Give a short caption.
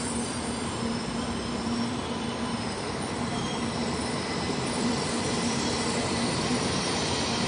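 700 series Shinkansen train pulling out of the station.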